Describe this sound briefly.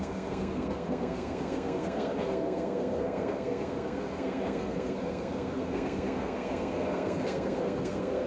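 Tokyo Metro 08 series subway car running at speed, heard from the gangway between cars: a steady rumble and clatter of wheels on rail.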